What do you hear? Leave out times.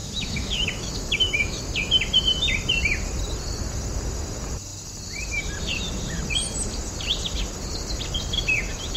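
Small woodland birds singing, scattered chirps and short twittering phrases, over a steady high-pitched hum.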